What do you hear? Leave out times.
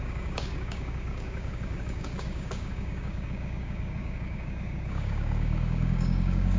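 John Deere 3020's four-cylinder diesel engine running low.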